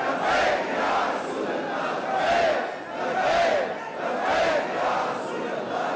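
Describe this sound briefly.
A large crowd of men chanting loudly together in rhythm.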